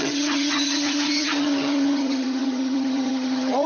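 A Hoover Constellation 867A canister vacuum cleaner's motor running steadily with its hose fitted: a constant hum over a rush of air, its note dropping slightly about one and a half seconds in.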